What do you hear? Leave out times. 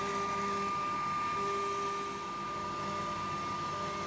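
Techno HD-II tabletop CNC router running, its 2-horsepower HSD high-frequency spindle giving a steady high whine as it engraves MDF, over the rushing air of the dust collection.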